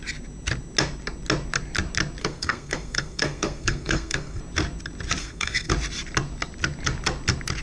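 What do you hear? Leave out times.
Clear plastic spoon stirring a glue-and-borax mixture in a plastic cup as it thickens from slime toward putty.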